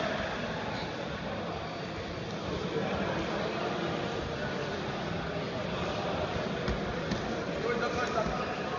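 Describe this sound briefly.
Indistinct voices and chatter in a large sports hall.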